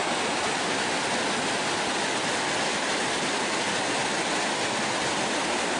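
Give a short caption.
Creek water pouring over a low-head dam: a steady, even rush.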